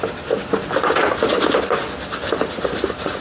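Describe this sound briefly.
A fingertip rubbing and scratching across a sheet of paper laid over a metal engine part, with the paper rustling and shifting in short strokes.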